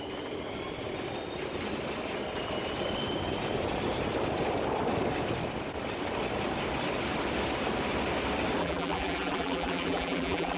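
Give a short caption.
An old river-crossing cable car running along its steel cables.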